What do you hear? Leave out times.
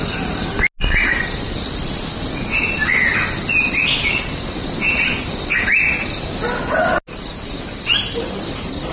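Steady high-pitched insect chorus, like crickets, with bursts of bird calls and chirping.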